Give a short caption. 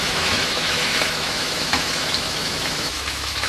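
Sablefish fillets sizzling steadily in coconut oil in a frying pan, with a few light clicks from metal tongs against the pan.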